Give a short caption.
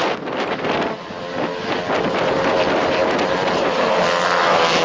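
Engines of several minimidget race cars running together on a dirt oval: a continuous, loud drone whose pitch rises and falls as the cars lap.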